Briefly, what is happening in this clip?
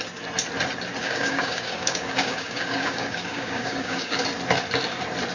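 Small battery-powered motor and plastic gearbox of a 3D-printed claw-foot walking toy robot running, a steady whirr with rapid clicking of the gears and walking mechanism, with a few louder ticks.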